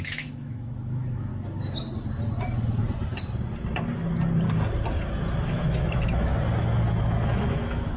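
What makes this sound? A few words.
crimping tool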